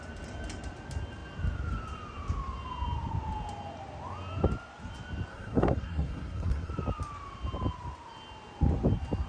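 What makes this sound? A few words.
siren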